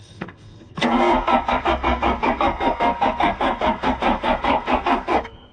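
John Deere 310 backhoe's diesel engine cranking on the starter, an even chugging of about eight strokes a second for four and a half seconds, then stopping suddenly. It turns over but does not fire: Liquid Wrench sprayed in as starting fluid is doing nothing.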